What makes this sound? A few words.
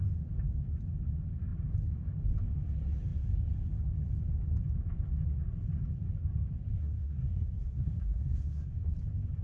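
car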